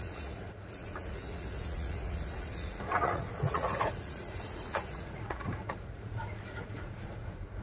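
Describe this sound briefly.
Plastic clicks, knocks and rubbing as an Epson inkjet printer's casing is taken apart by hand with a screwdriver.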